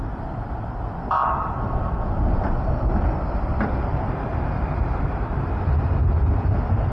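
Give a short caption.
Road traffic on a busy multi-lane city street.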